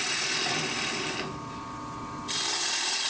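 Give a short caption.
Bowl gouge cutting across the face of a spinning wooden plate on a lathe, a steady hiss of wood being shaved in four long passes. Between passes the cutting noise drops away briefly and only the lathe's steady hum remains.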